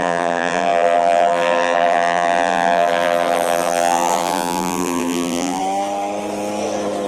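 Electric motor and propeller of a 1450 mm AirField RC P-51 warbird model running hard as it takes off and climbs out. It makes a steady whine whose pitch wavers up, dips about four to five seconds in, then holds.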